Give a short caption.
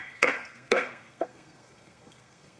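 Hammer driving nails into wood.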